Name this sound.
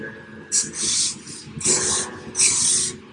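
marker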